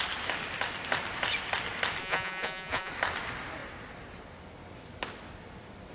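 Scattered clapping from a small audience, irregular hand claps that thin out and die away over the first three and a half seconds. Then it is quiet apart from a single sharp click about five seconds in.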